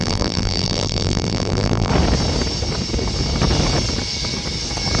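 Y-20 transport aircraft's four D-30 turbofan engines running as it rolls along the runway: a loud, steady jet rumble with a high whine over it.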